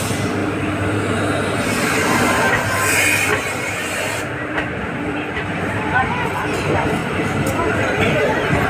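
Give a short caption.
Passenger train moving slowly through a station.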